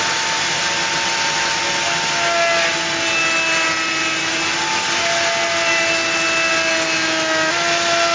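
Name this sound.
router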